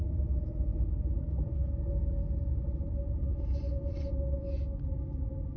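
Öresundståg electric train heard from inside the carriage while running along the track: a steady low rumble with a steady whine over it, and a few short hisses about three and a half seconds in.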